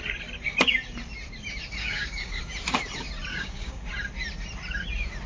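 A flock of mynas chattering, with many short overlapping chirps and whistles, and two sharp clicks about one and three seconds in.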